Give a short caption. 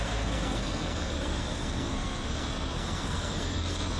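Steady outdoor street ambience: a constant low rumble under an even hiss.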